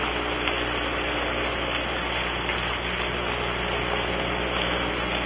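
Soft rain falling steadily, with a few separate drop ticks, over a steady low electrical hum.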